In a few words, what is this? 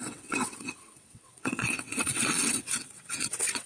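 metal parts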